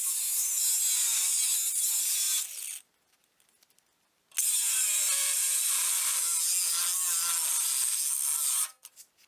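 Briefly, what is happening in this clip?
DeWalt angle grinder with a thin cutoff wheel cutting through a garden tractor's sheet-metal fender, a loud, high-pitched grinding hiss. It comes in several runs broken by short silences.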